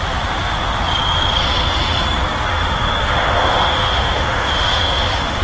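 A cricket trilling steadily at a high pitch, growing louder for stretches of about a second, over a low steady rumble of room noise.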